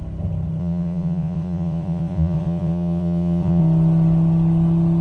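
Audi RS3's turbocharged 2.5-litre five-cylinder engine, heard from inside the cabin through an AWE Track Edition exhaust, pulling at a nearly steady pitch and growing louder about halfway through.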